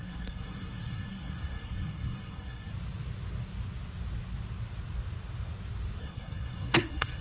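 A Mathews V3 compound bow being shot about six and a half seconds in: one sharp snap of the string and limbs on release, with a brief ring. A second, fainter knock follows about a third of a second later. Before the shot there is only a low background rumble while the bow is held at full draw.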